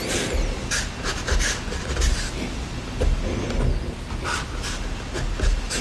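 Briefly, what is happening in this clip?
Black Crayola crayon scratching across drawing paper in faint, short, irregular strokes.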